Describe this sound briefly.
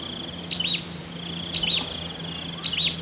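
Birds calling over a steady high insect trill.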